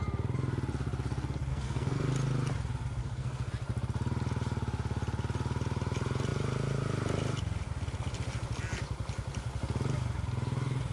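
Motorcycle engine running at low speed with a steady, fast putter, the tyres crunching over gravel.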